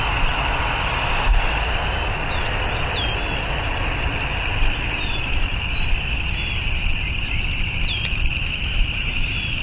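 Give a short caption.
Outdoor ambience of small birds chirping in the distance, many short quick calls sliding up and down. Under them is a steady high-pitched hum and a low rumble.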